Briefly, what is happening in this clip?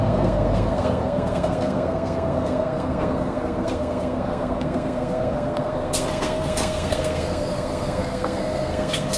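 A 2008 Mercedes-Benz O530G Citaro articulated bus under way, heard from inside the passenger cabin: a steady engine and drivetrain hum with a constant whine.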